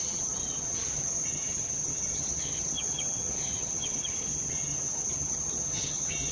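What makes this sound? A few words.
fish splashing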